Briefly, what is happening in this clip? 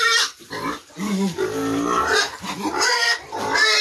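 Pig squealing at feeding time, long wavering calls one after another.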